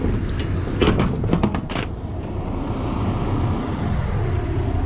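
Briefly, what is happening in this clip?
Steady low rumble of an idling truck engine.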